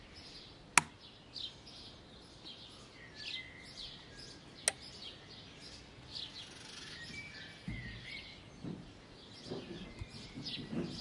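Birds chirping in the background: many short, high calls scattered throughout. There are two sharp clicks, about half a second in and again about four and a half seconds in.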